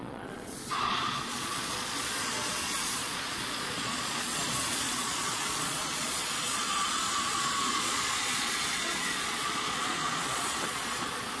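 Steady, loud hissing rush of machinery noise in a feed pellet plant, jumping up about half a second in and then holding level.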